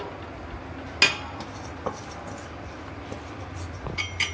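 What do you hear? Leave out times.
Steel serving spoon clinking and knocking against the sides of an aluminium pot while spreading cooked basmati rice, in irregular single clinks.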